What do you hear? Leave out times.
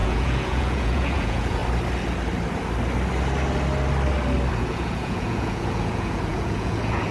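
Small articulated wheel loader's diesel engine running as it manoeuvres, its hum rising and falling with the throttle.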